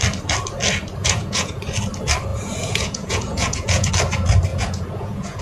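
Utility-knife (cutter) blade scraping hardened skin off the sole of a foot in short, quick strokes, about three a second.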